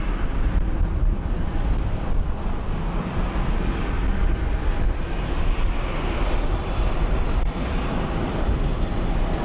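Twin-engine Airbus A320 jet on its takeoff roll, engines at takeoff thrust: a loud, steady rumble with a rushing roar above it. Wind buffets the microphone throughout.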